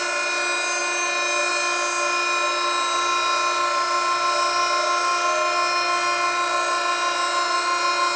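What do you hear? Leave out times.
Tilt drive of a BE-LSPM 250 TR tilt-over dough mixer running as the mixer head and bowl are raised.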